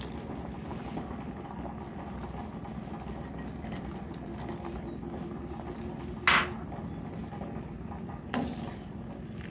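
A pot of clear pork-bone and bamboo-shoot broth bubbling steadily at a boil, with a short sharp knock about six and a half seconds in and a fainter one about two seconds later.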